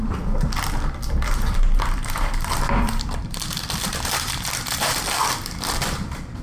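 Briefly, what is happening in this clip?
Card pack wrapper crinkling and tearing as a pack of hockey cards is ripped open, with a few sharp clicks.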